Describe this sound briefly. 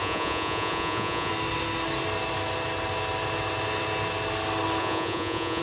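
Scroll saw running steadily with an even motor hum, its reciprocating blade cutting through a sheet of acrylic.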